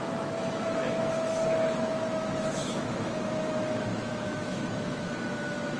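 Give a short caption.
C-Train light rail car running on the track.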